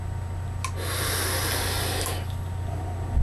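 A drag on a vape: a click about half a second in, then about a second and a half of steady airy hiss as the dripper's coil fires and air is drawn through it, ending with another click. Near the end, low puffs of breath hit the microphone as the vapour is exhaled.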